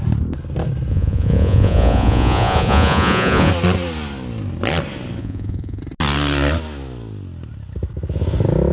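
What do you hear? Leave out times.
Dirt bike engine revving up and easing off again and again, in several separate passes joined by abrupt cuts.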